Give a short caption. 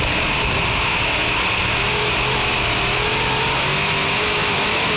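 A dirt-track race car's V8 engine running at speed, heard very loud from inside the open cockpit, its pitch rising and falling slightly with the throttle.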